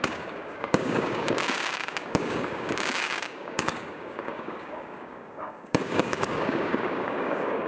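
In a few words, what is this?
firework cake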